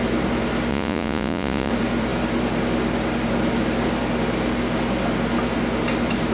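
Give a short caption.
Steady mechanical hum, like a fan.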